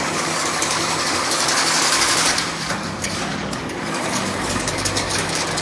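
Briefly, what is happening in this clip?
A machine running, with a steady mechanical whir over a low hum and fast, dense clicking.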